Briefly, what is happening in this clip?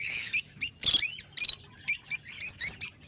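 Lovebirds (rosy-faced and Fischer's) chattering: a dense, unbroken run of rapid high-pitched chirps and squawks.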